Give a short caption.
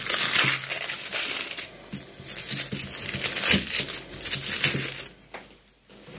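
Red paper wrapping of a firecracker pack crinkling and tearing as it is handled and opened, with the paper-covered firecracker tubes rustling.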